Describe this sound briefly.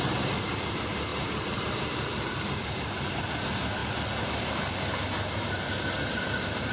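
Oldsmobile Rocket 350 V8 with dual exhaust idling steadily, an even low rumble; the engine has recently been fitted with new cylinder heads.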